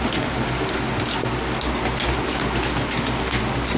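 A ferret rummaging and scrabbling: irregular light clicks and scratches, a few a second.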